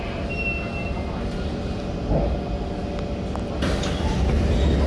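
SMRT C151 metro train fitted with PMSM traction motors slowing to a stop at a platform, heard from inside the car as a steady low rumble and hum. Near the end comes a louder rush of noise as the train halts and its sliding doors begin to open.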